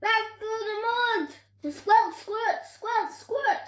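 A child's voice reading a story aloud, in short spoken phrases with brief pauses between them.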